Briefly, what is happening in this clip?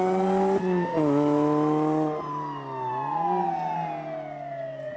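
Rally car engine revving hard and lifting off again and again as it is driven along the stage, its pitch rising and falling with each gear change and corner.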